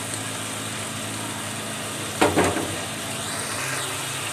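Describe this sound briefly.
Diced potatoes in onion masala sizzling steadily in a metal pan.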